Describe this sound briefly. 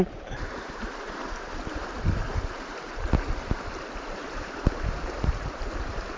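River water rushing steadily over a riffle.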